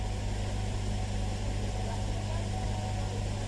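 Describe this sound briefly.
Steady low electrical mains hum with a faint hiss over it.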